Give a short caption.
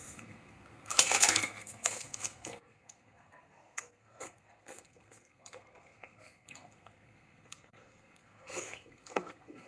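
Close-miked mukbang eating sounds.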